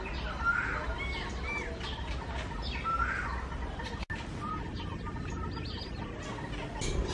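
Birds calling: repeated short chirps that bend up and down in pitch. The sound drops out for an instant just past halfway.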